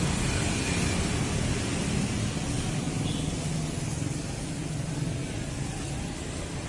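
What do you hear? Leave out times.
Steady low background rumble with no distinct event; no clear sound from the cat stands out.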